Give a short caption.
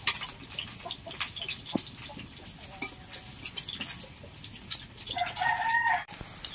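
Whole boiled eggs frying in oil in a steel wok.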